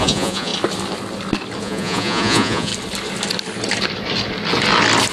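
Concrete mixer running with a steady hum, under scattered clicks and knocks, with one sharp knock about one and a half seconds in and a rise of scraping noise near the end.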